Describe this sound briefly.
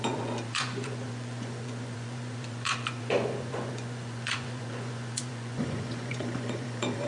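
Scattered sharp clicks and light clinks of a mini hot glue gun and an upturned glass bowl being handled on a stainless steel counter as hot glue is laid down the bowl's side, over a steady low hum.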